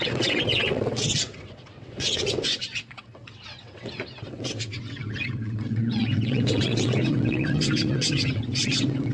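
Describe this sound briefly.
A flock of budgerigars chirping and chattering, with many short clicks and rustles as they feed.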